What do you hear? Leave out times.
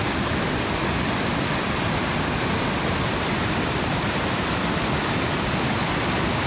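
Fast-flowing river rushing over rocks in whitewater rapids, a steady, even noise.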